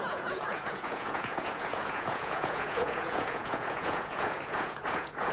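Theatre audience applauding; near the end the clapping becomes more separate claps.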